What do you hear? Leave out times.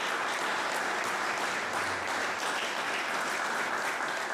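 Audience applauding.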